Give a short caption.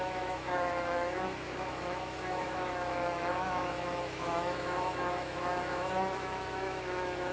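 13-horsepower engine of a high-pressure sewer jetter running steadily under load.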